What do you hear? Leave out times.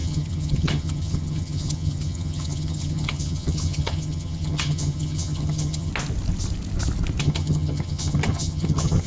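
A played-back sound recording: a steady low rumble with irregular sharp crackles and clicks scattered over it, heard through a video call.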